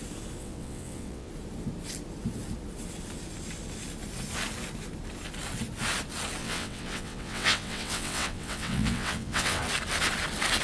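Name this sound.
fabric rustling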